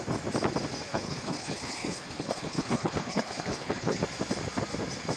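Road and wind noise from a moving vehicle, with frequent irregular buffets and knocks on the phone's microphone.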